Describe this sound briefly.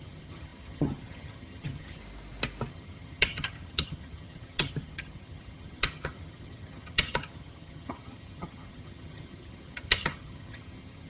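Irregular short clicks, about fifteen of them, from the push buttons on a KitchenAid Artisan two-slice toaster's control panel being pressed.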